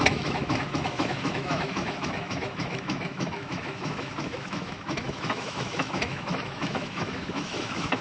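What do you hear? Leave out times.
Small boat at sea: a steady low drone with water splashing against the hull and wind buffeting the microphone.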